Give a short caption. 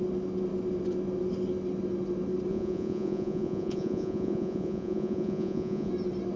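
Airbus A330-300 jet engines and cabin drone heard from inside the passenger cabin, a steady hum with two held tones.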